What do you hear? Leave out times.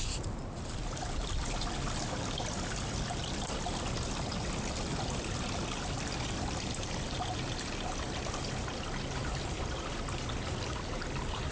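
A small stream trickling and splashing among rocks, a steady running-water noise.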